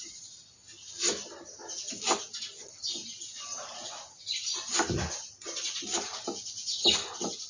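Cleaver chopping lemongrass on a thick wooden chopping block: about six sharp knocks at uneven gaps of roughly a second.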